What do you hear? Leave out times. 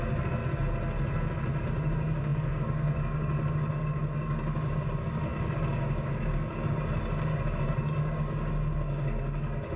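Honda Pioneer 700-4 side-by-side's single-cylinder engine running steadily as it drives along a gravel road, with noise from the tyres on the gravel.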